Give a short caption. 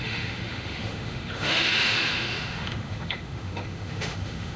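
Close-miked chewing of a deep-fried vegetable samosa: scattered crisp crackles and wet mouth sounds.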